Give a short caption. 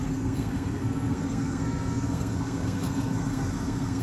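Fire engine's motor and pump running steadily while supplying the hose line.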